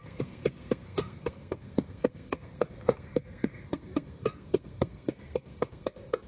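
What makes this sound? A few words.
pestle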